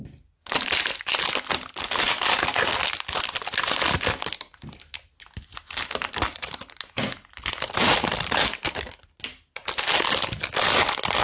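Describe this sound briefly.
A brick of small foam beads being pressed and crushed by hand, giving crunchy crackling and crinkling.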